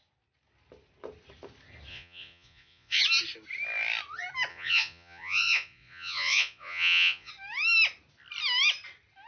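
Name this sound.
parakeet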